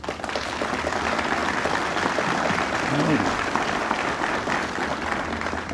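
Audience applauding, starting suddenly just after the opening and holding steady until speech resumes at the end.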